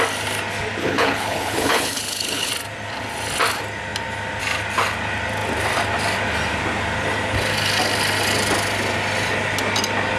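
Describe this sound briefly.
Hand chisel cutting a spinning wooden table-leg blank on a wood lathe: a continuous rasping, scraping cut over a low steady hum.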